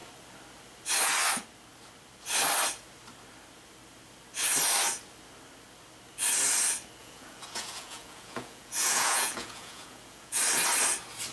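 Sharp puffs of breath blown through a drinking straw, pushing wet watercolour paint across paper into streaks. Seven blows, each about half a second long, one to two seconds apart.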